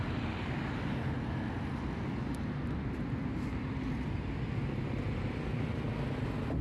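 Road traffic: a steady low rumble of passing vehicles, with one brief low thump about six and a half seconds in.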